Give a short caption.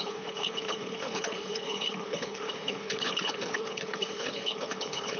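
Computer keyboard typing: irregular key clicks in quick runs and pauses, over a steady background hum.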